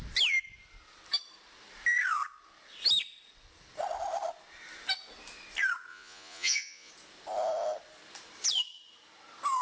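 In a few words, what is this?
parrot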